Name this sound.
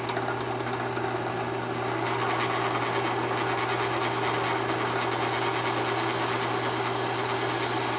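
drill press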